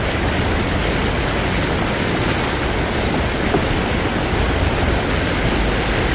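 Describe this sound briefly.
Steady rushing noise of moving water with wind on the microphone.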